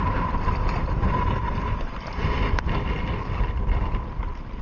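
Wind buffeting the microphone and big, choppy waves washing against a small wooden outrigger fishing boat, a steady rumbling noise, with one sharp knock just before the end.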